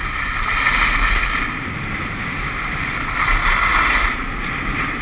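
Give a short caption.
Skis hissing and scraping over packed snow as a skier runs a slalom course, with wind rushing past a helmet or body-mounted GoPro in its housing.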